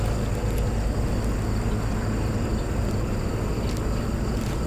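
Steady outdoor background of a low, constant hum of distant traffic, with a faint drone of insects above it.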